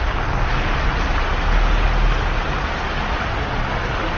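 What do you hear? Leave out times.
Steady splashing rush of water from small fountain jets bubbling up in a shallow pool.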